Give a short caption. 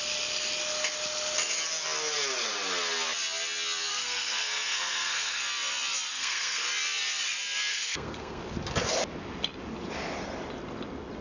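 Electric angle grinder cutting and grinding steel, a harsh grinding hiss over the motor's whine, which drops in pitch as the disc is pressed into the metal.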